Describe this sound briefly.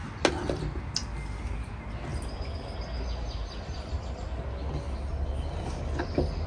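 Birds chirping in the background over a steady low rumble, with a few sharp clinks of cutlery on plates during an outdoor meal.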